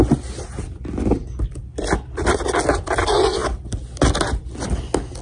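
Scissors cutting and scraping at a cardboard box, an irregular scratchy rasping with a few sharp clicks in the second half.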